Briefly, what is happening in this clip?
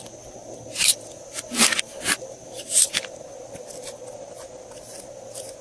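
Small plastic bottles being handled.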